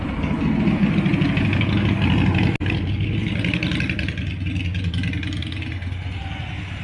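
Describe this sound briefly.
Street traffic: a motor vehicle passes close by.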